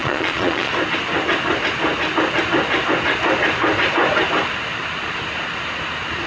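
A fork beats eggs and flour together in a well of flour, making soft wet scraping strokes, about three a second. The strokes stop about four and a half seconds in, leaving a faint steady hiss.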